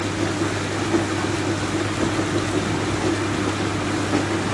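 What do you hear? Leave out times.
Hollander beater running, its motor humming steadily and its roll churning the water in the tub.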